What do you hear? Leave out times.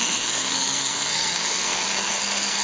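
Electric drill boring a hole through a thin metal gas-grill burner tube, a few light clicks of handling before it starts.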